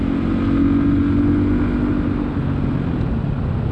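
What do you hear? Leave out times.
Beta RR 125 LC enduro motorcycle's single-cylinder engine running steadily under way, its note shifting slightly down and up with small throttle changes.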